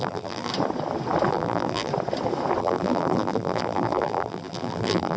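Water slapping and lapping against the hull of a small drifting boat, with wind on the microphone and a few brief sharp knocks against the hull.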